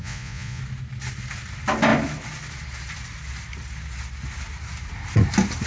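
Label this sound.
plastic bag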